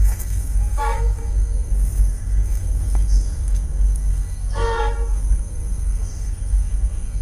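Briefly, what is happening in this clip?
Distant approach of a WDP4D diesel locomotive.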